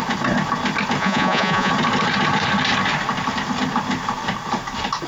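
Wilesco toy steam engine running, with a fast, even chuffing rhythm from its little cylinder. It gets quieter near the end.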